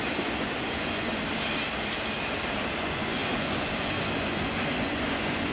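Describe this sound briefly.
Freight train cars rolling past close by: a steady rumble and clatter of steel wheels on rail, with faint high wheel squeals.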